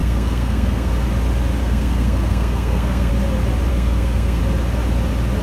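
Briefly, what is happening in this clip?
The Cummins L9N natural-gas engine of a New Flyer Xcelsior XN40 city bus idling steadily while the bus stands still, heard from inside the passenger cabin as an even, deep hum.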